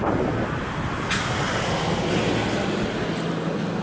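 Street ambience of a vehicle going by on the road, with wind noise on the microphone. A single sharp click comes a little over a second in, and a low steady engine hum sets in about halfway through.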